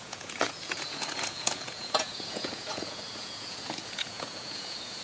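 Light, scattered clicks and taps of a metal spoon scooping soft vanilla ice cream from a plastic box into a cone. A steady high-pitched whine sets in behind them about a second in.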